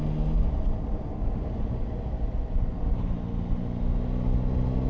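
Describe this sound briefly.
Yamaha Tracer 9 GT's three-cylinder engine running at a steady road speed, with low wind rumble on the microphone.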